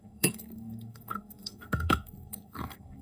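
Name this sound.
chewing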